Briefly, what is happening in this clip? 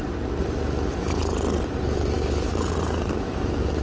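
Domestic cat purring steadily while being stroked, a low continuous rumble.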